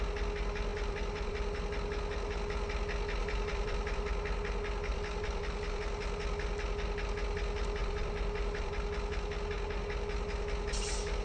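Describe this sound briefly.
Two coupled diesel locomotives running at idle: a steady low engine rumble with a constant droning tone.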